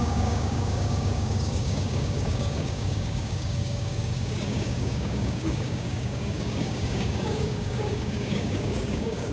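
Freight train cars rolling past close by: a steady rumble and clatter of steel wheels on the rails.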